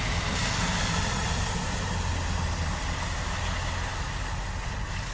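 A vehicle's engine running with a steady low hum under a continuous rush of water, as an SUV ploughs through deep floodwater and throws up spray.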